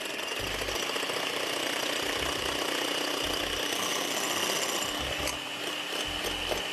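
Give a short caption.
Electric mixer beating egg whites in a bowl.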